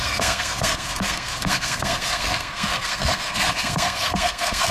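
Knife chopping on a wooden cutting board: sharp, even knocks about two and a half a second for the first two seconds, then more scattered strokes.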